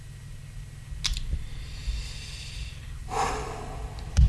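A man breathing hard through his nose, holding back a laugh: a soft hiss, then a stifled snort about three seconds in. A sharp thump near the end is the loudest sound.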